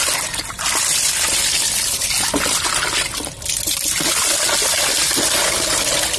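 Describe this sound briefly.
Water jetting and splashing in a plastic tub, thrown by a homemade submersible pump driven by a 12 V DC 775 motor.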